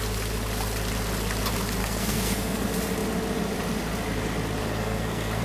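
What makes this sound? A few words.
excavator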